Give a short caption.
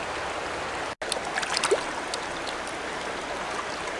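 Shallow river water running over rocks, a steady, even rush, with a few faint small clicks now and then.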